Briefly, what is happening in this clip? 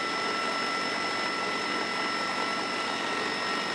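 CH-53E Super Stallion helicopter heard from inside the cabin with the rear ramp open.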